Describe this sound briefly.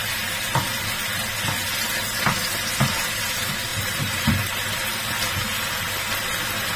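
Pieces of salmon belly sizzling steadily in oil in a frying pan.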